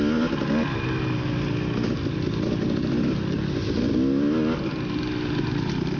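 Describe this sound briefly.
Dirt bike engine being raced off-road.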